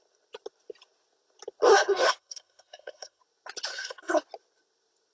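Hands rummaging and handling objects: a few light clicks and taps, with two short rustling scrapes about two seconds in and about four seconds in.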